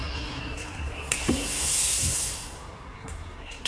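Front door being opened and walked through: a latch click about a second in, then a soft hiss that swells and fades over about a second and a half.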